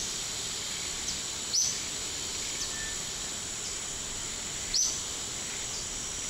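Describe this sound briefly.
Forest ambience: a steady high-pitched insect drone.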